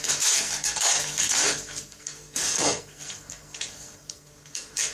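Plastic packaging of dog-chew sticks crinkling and tearing as it is opened by hand, in several short crackly bursts, the loudest in the first second and a half and another about three seconds in.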